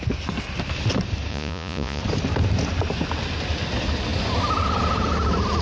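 Ostrich chicks shifting inside a perforated shipping box, giving a few knocks and scrapes. Near the end a chick gives a wavering trilled call lasting about a second and a half, over a steady low rumble.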